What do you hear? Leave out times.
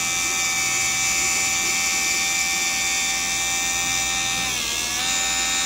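Small DC motor running freely with a steady high-pitched whine.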